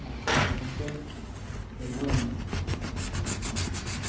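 A sharp knock about half a second in. Then, from about two and a half seconds in, rapid scraping strokes, several a second, as a thin prying tool is rubbed along the seam of a Huawei P30's glass back cover.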